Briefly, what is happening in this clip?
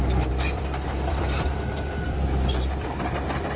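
Komatsu D31P crawler bulldozer's diesel engine running steadily under load, with frequent clicks and squeaks over it, likely from the steel tracks.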